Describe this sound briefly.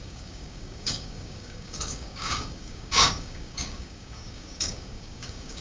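Eating sounds from a seafood boil: about seven short clicks and smacks of shells being picked apart and food being chewed.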